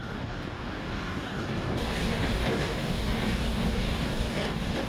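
A swollen mountain river in flood rushing over rocks, a steady dense roar of water. About one and a half seconds in it switches abruptly to a louder, heavier rush with more low rumble.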